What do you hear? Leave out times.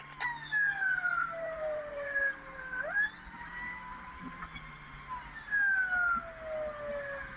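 Ambulance siren wailing.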